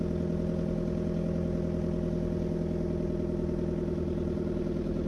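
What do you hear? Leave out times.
A small boat's motor running steadily at an even pitch, with a low, constant drone.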